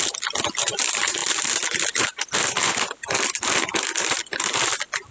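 A Lay's potato chip bag being pulled open by hand, its foil-lined plastic crinkling and crackling in quick, irregular bursts that stop about four and a half seconds in.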